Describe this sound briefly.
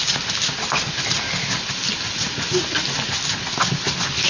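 Stone pestle knocking and grinding against a stone mortar in irregular sharp knocks.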